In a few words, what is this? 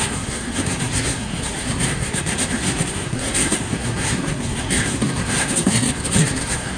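drawing on paper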